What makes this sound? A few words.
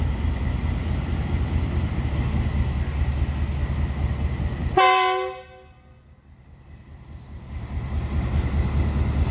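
diesel locomotive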